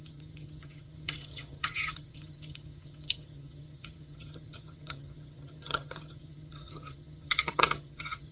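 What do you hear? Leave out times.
Small plastic clicks and taps from an SH Figuarts Satoru Gojo action figure as its head is worked back onto the neck joint.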